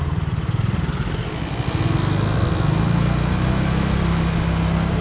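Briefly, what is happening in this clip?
Small two-wheeler engine running under way at low speed, with a low rumble on the microphone.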